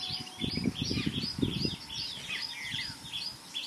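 Birds chirping outdoors in a steady repeated series of short calls, about three a second, with a few faint low sounds about a second in.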